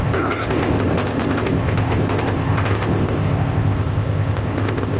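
Fireworks going off in quick succession: a dense run of sharp cracks and bangs, over a steady low hum.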